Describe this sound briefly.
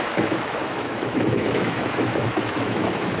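Wind and water sounds around a small sailboat at the shore, with scattered light knocks.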